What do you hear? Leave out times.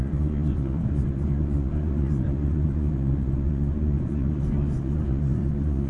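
Steady low roar of engine and airflow noise heard inside the cabin of an Airbus A330-243 climbing after take-off, from its Rolls-Royce Trent 700 engines at climb power. It holds level with no change in pitch.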